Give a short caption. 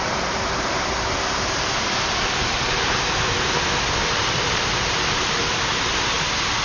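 Steinsdalsfossen waterfall's falling water rushing steadily, slowly growing louder.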